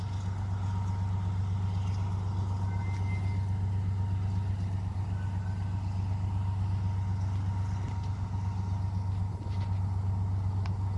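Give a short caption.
Diesel engine of a TGM3B diesel-hydraulic shunting locomotive running with a steady low drone as it slowly hauls freight wagons.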